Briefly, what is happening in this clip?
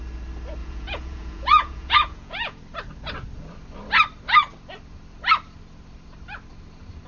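Basset hound puppies yipping and barking in play: short, high calls in runs of several at a time.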